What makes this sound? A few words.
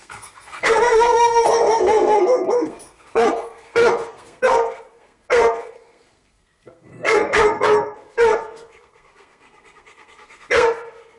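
dog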